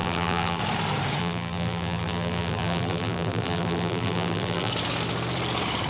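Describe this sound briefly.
Monster truck engines running.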